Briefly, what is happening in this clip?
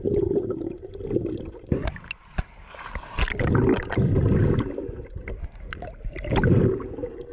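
Water gurgling and sloshing against the camera, muffled, swelling and fading in surges over a steady low rumble.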